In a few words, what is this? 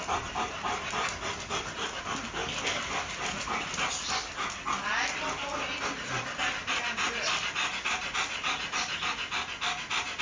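dog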